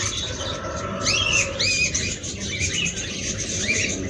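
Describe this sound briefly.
Small birds chirping steadily: many short, quick, arching chirps overlapping one another.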